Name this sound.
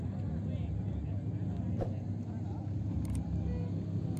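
car engine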